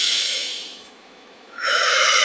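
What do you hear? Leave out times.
A woman's audible breathing: a short breath in through the nose.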